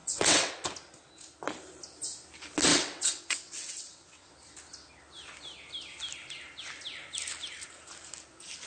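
Two hard hockey shots about two and a half seconds apart: a sharp crack as the stick blade strikes the puck on a homemade shooting board, each followed by a few fainter knocks. Near the end a bird sings a quick run of descending notes.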